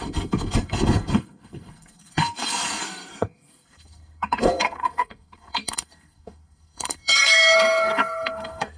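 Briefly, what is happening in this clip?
Metal drill press parts being handled and fitted at the bench: a string of separate clinks, knocks and rubs.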